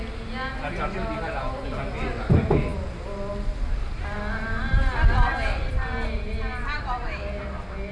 Ln., Sec., Zhongyang N. Rd., Beitou Dist. - Puja
Puja, Sony PCM D50 + Soundman OKM II